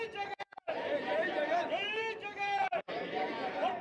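Several people talking loudly over one another.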